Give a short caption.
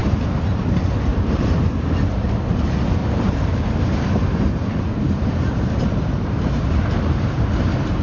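Freight train's boxcars rolling past at a road grade crossing: a steady, loud rumble of steel wheels on rail.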